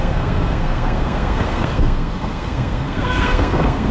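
Steady road traffic rumble, with a single sharp thump about two seconds in and a short beep, like a vehicle horn, shortly before the end.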